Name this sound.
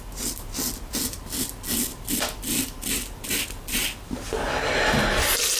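razor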